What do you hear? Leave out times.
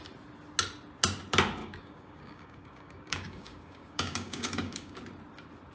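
Ratchet wrench clicking in short, irregular runs as bolts are tightened and torqued down over a gasket on a Kohler Magnum 18 engine being reassembled.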